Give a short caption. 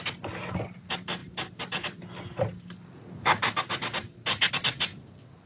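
Airbrush spraying red paint onto a lure in quick short bursts, heard as several clusters of rapid scratchy ticks, over a faint steady low hum.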